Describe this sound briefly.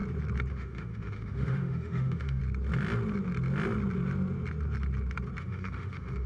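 UTV engine revving up and down repeatedly as the vehicle races, heard from inside the roll cage, with frequent short knocks and rattles of the chassis.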